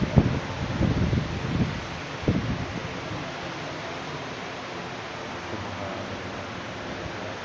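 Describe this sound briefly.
Handling noise from a handheld camera being swung around.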